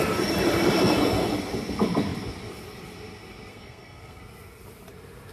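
A Stadler GTW electric multiple unit rolling past over the crossing: steady wheel-and-rail noise with a faint high squeal, which fades out about two seconds in as the last car clears.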